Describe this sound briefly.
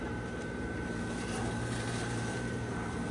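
Electric blower fan of a large inflatable Halloween yard decoration running steadily, filling it with air: a constant low hum with a thin high whine over it.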